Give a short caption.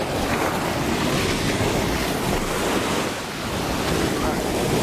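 Ocean surf breaking and washing up the beach, with wind buffeting the microphone.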